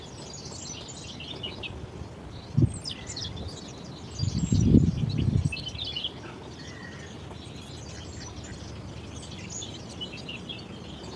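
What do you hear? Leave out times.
Small birds singing and chirping throughout.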